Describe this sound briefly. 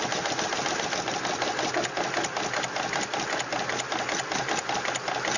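Richpeace computerised embroidery machine stitching sequins at speed: a rapid, steady clatter of needle strokes over a constant machine tone.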